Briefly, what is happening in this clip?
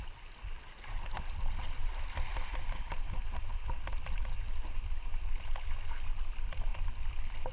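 Water lapping and splashing against a small boat, with scattered light clicks and taps.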